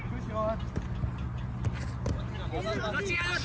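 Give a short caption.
Shouts and calls from players on a football pitch, heard at a distance.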